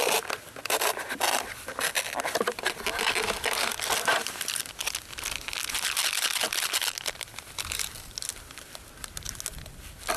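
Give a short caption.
Crinkling and tearing of instant cup-noodle packaging: the lid peeled back and a seasoning sachet torn open and emptied into the cup. A run of irregular sharp rustles.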